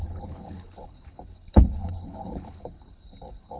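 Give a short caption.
Canoe paddle strokes.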